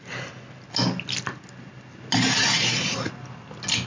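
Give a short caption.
Close-miked eating sounds of Korean ramen: broth being sipped and noodles slurped in irregular noisy pulls, with wooden chopsticks and a ceramic bowl clicking against the metal pot as noodles are served out.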